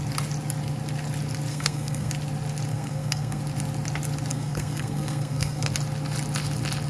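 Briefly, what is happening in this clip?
Chicken pieces frying in their own rendered fat in a nonstick pan: a steady sizzle full of small crackles, over a steady low hum.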